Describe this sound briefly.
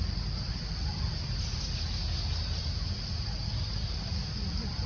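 Forest ambience: a steady high-pitched insect drone with a low rumble underneath, and a few faint bird chirps now and then.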